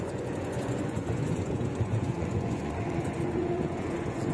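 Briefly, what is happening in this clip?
Diesel multiple-unit passenger train passing close by at speed, its underfloor engine running with a rapid rattling clatter.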